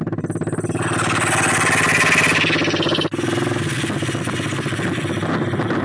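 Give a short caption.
Motorcycle engine running with a fast, even exhaust pulse.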